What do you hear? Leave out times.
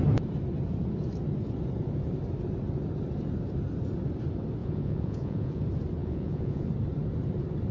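Steady low rumble of a vehicle in motion.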